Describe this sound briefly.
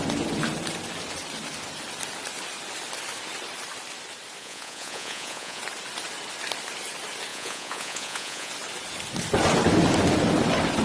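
Steady rain falling, with rolls of thunder.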